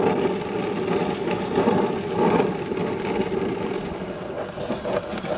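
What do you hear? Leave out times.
Oxy-acetylene torch flame running steadily on a brazed copper refrigerant joint as it is heated.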